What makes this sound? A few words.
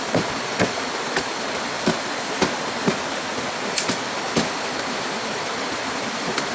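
knocks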